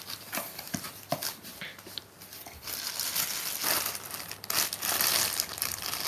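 Thin plastic bag wrapping crinkling and rustling as hands pull at it inside a cardboard box. There are scattered light taps at first and denser crinkling from about three seconds in.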